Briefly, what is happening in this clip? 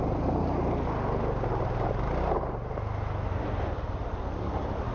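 A car's engine running hard under load as it climbs a rough, rocky crossing, loud and steady, over a rushing noise.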